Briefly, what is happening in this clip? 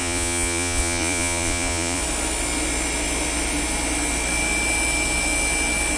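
Cruise N Comfort 12-volt mini-split air conditioner running with a steady whir and hum under a high whine while refrigerant is charged into it from a can.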